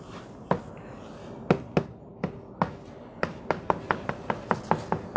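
Chalk writing on a blackboard: sharp taps of the chalk against the board, scattered at first, then a quick run of about five a second over the last two seconds.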